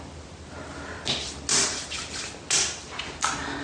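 Hands stroking the skin of the neck and brushing the pajama collar during a neck massage: four short, sharp strokes, each fading quickly, the second the loudest.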